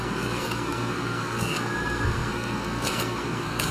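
A knife cutting a chicken breast away from the breastbone, with a few short scrapes against bone and cartilage, over a steady low hum.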